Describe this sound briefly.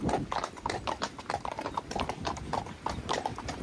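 Hooves of Friesian horses clip-clopping at a walk on a tarmac lane, several horses' steps overlapping, with wind rumbling on the microphone.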